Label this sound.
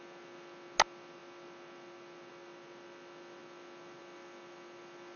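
mouse click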